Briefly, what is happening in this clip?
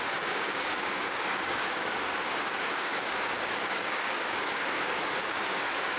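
Steady rain falling, an even hiss of many drops.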